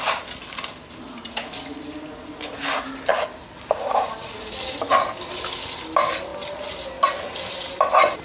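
Washed rice being tipped from a red plastic bowl into a pot of boiling water, with splashing swishes and several sharp knocks of the bowl against the pot, the loudest near the end.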